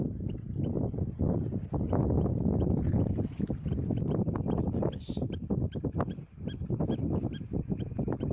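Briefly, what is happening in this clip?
Wind rumbling on a phone microphone outdoors, mixed with irregular knocks and crunches of footsteps and handling on stony ground.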